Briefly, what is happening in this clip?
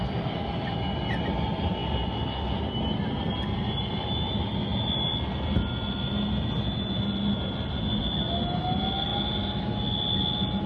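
A consist of HO scale model diesel locomotives running past on the track: steady high-pitched electric motor whine and wheel noise, with a few faint clicks.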